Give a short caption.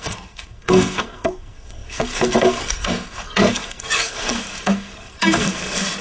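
Machete chopping into green bamboo tubes.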